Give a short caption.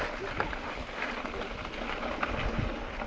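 Mountain bike rolling downhill on a dirt and gravel singletrack: steady tyre noise on the loose surface with a few short knocks and rattles from the bike over bumps, and wind on the microphone.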